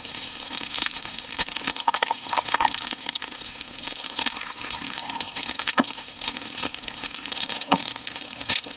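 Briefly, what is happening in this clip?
Scattered light knocks and clatters of dry pine boards being handled and set down in a stack.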